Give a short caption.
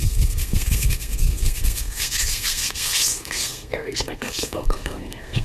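A man whispering close to the microphone, crisp consonants and breaths, with no voiced speech.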